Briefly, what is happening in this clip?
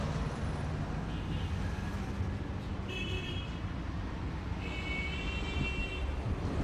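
Street traffic.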